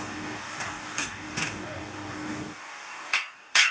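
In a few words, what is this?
metal frame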